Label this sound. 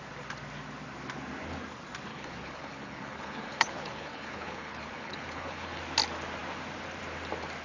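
truck engine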